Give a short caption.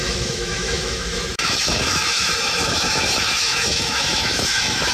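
Steady mechanical roar with a constant hum from industrial plant machinery.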